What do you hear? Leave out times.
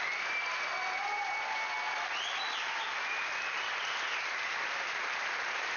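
Theatre audience applauding steadily through a curtain call.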